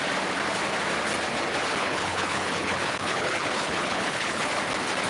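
Steady rain falling, an even hiss of drops throughout.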